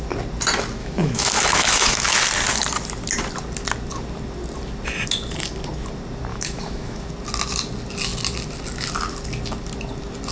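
Close-up chewing and crunching of food in the mouth, with many small wet clicks and a longer, louder crunching stretch about a second in.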